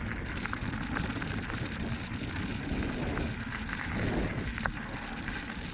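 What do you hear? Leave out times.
Bicycle being ridden along a rough dirt trail: tyres rolling over the ground with a continuous rustling noise, and many small clicks and rattles from the bike over bumps.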